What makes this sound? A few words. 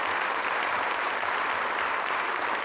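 applause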